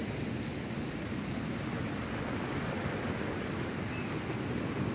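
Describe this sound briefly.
Ocean surf breaking and washing up a cobble beach, with wind buffeting the microphone.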